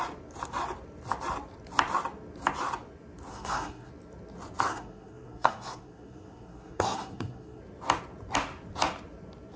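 Kitchen knife dicing a tomato on a wooden cutting board: short, irregular knocks of the blade against the board, a couple a second.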